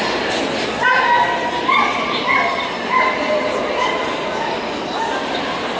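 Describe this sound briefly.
A dog giving a run of short, high-pitched yips and whines.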